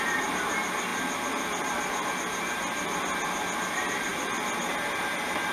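Steady low hiss of a consumer camcorder's tape and built-in microphone picking up a quiet night, with a faint pulsing high tone that stops about four and a half seconds in and a couple of short clicks near the end.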